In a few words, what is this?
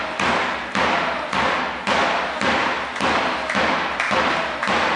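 drum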